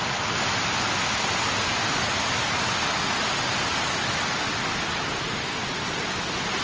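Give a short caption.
Steady rushing of a mountain stream running over rocks in the gorge below.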